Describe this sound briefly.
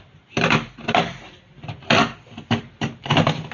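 Irregular clicks and knocks of plastic electrical fittings being handled: a ceiling rose with its lamp holder and bulb, set down on a wooden board.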